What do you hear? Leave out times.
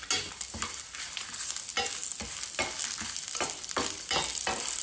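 Wooden spatula scraping and tapping against a stainless steel pan in quick, irregular strokes as dried red chillies, curry leaves, garlic, black pepper and cumin are stirred while roasting, over a light sizzle from the little oil in the pan.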